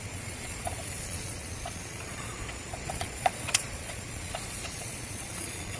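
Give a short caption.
Scattered sharp clicks and taps of a screwdriver working the terminal screws of a contactor motor starter, over a steady faint hiss.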